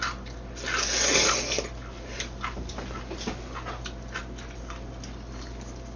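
Jjamppong noodles slurped in one long hissy pull about half a second in, followed by soft chewing with small wet clicks and smacks of the mouth.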